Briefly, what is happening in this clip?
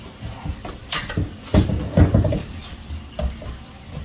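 Scattered knocks and thumps of a person moving about and handling things, with footsteps.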